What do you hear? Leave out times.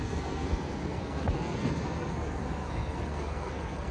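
Sea waves washing up on a sandy beach, a steady rushing surf with wind on the microphone.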